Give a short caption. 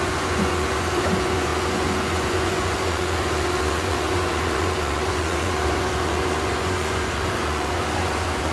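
Caterpillar CS533E vibratory roller's diesel engine running steadily under load as the machine drives up onto a truck deck, with a constant whine over the engine note.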